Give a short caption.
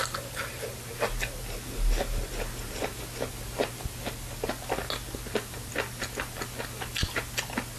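Close-miked chewing and biting of chicken gizzards: irregular crunches, sharp little clicks and wet mouth sounds. A faint steady low hum lies underneath.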